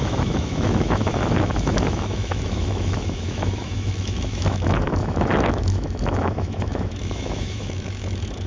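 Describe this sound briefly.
Wind buffeting a bicycle-mounted action camera at racing speed, mixed with tyre and road noise.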